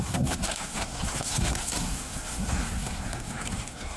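Irregular thuds and scuffs of rugby players running and moving on a grass field.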